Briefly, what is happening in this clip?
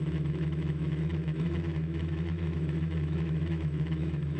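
Quadcopter's electric motors and propellers, heard from its own onboard camera, holding a steady buzzing hum during flight.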